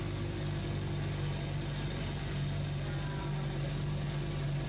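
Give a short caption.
Boat engine running steadily at low parade speed, a constant low hum.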